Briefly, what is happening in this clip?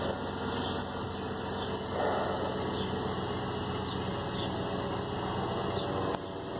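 Jeep Grand Cherokee's 5.7-litre Hemi V8 idling steadily with a tick, which the owner puts down to an exhaust leak from a broken upper rear bolt on the driver-side exhaust manifold.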